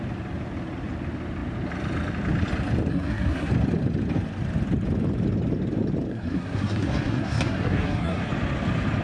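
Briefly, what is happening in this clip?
Diesel tractor and backhoe engines running.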